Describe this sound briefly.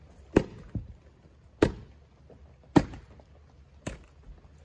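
Double-bit axe splitting firewood rounds.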